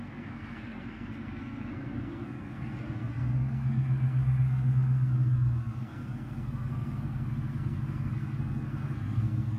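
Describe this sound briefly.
Car exhaust through Jones Exhaust Full Boar Flow Deflector performance mufflers as the car drives up and pulls in.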